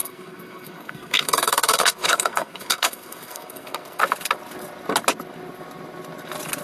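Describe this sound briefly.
Hammer taps and the clanking and clinking of the steel parts of a Deutz-Fahr Agrotron 100 front axle hub being taken apart by hand. The knocks are irregular.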